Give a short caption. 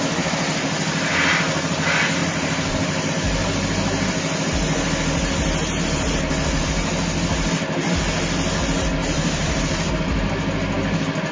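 Steady machine hum under an even hiss, unchanging throughout.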